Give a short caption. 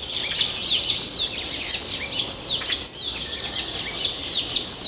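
Many songbirds singing and chirping over one another in a busy chorus of high whistles and trills.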